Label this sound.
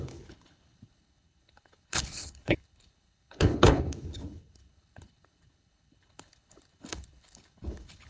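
thuds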